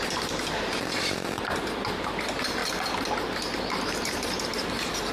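A metal spoon beating eggs fast in a small steel bowl, a rapid, steady clatter of metal tapping on metal as the eggs are whisked for an omelette.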